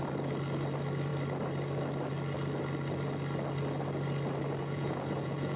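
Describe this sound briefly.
A fishing boat's engine running steadily under way: a loud, even hum with a strong low note and many overtones above it.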